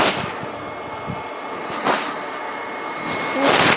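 A toddler breathing and sucking noisily on her fist, close to the microphone: three short breathy bursts, a loud one at the start, a faint one midway and another loud one just before the end.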